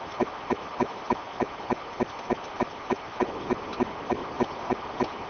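A steady, evenly paced ticking, about three clicks a second.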